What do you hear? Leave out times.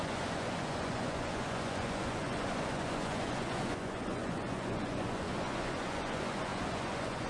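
Ocean surf breaking and washing shoreward in a continuous rushing hiss, swelling slightly as bigger waves break.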